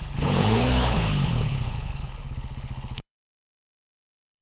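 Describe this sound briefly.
Enduro dirt bike engine running, blipped in four short revs that rise and fall in pitch, as the bike is worked up a steep rocky climb.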